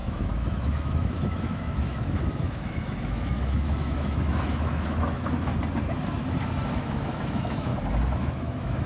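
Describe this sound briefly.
Heavy diesel earthmoving machines running, their engine note rising and falling, with the clatter of steel crawler tracks and scattered metallic clanks.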